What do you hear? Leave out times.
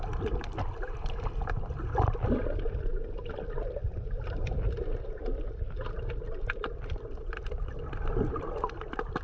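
Muffled sound of seawater recorded underwater.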